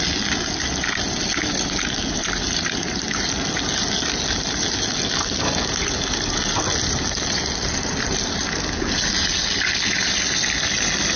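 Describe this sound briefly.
Ribeye steak sizzling in a hot oiled pan on a portable butane camp stove, a steady sizzle with scattered sharp crackles.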